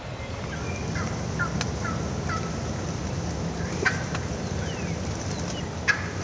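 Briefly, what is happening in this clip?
Wild turkey gobbling over a steady low rumble.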